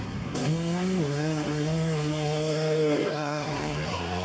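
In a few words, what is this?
motorcycle engine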